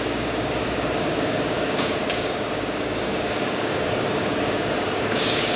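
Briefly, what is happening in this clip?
Steady machine drone with a low hum that does not change, with a few short metal clanks and knocks scattered through it.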